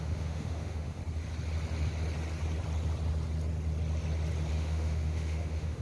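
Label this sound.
wind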